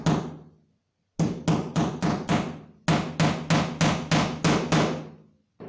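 Claw hammer striking a plastic shelf pin into a melamine cabinet panel on a workbench. The strikes come in quick runs of about three to four a second, separated by short pauses, with two more near the end.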